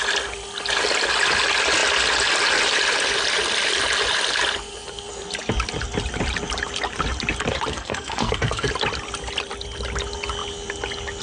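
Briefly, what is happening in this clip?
A small 12-volt, 500-gallon-per-hour bilge pump is running submerged in a bucket of water, with a steady faint motor hum. It is being flushed of clogging grease and debris.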